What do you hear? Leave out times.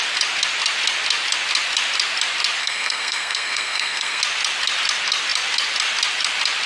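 Clockwork escapement of a mechanical wind-up kitchen timer ticking as it counts down.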